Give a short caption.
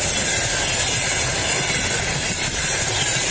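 Freight train wagons rolling past at close range.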